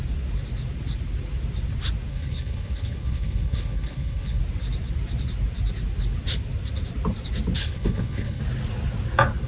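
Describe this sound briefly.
Pen writing on planner paper: soft scratching strokes with a few light ticks, over a low steady room hum.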